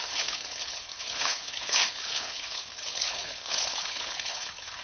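Plastic courier mailing bag crinkling and rustling as it is handled and pulled open by hand, with irregular louder rustles, the loudest about one and a half seconds in.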